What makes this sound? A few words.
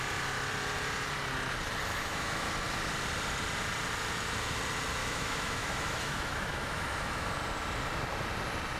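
diesel engine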